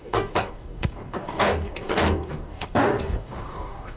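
Photocopier panels and paper trays being slid and shut during a repair: a quick series of clunks and sliding knocks over about three seconds.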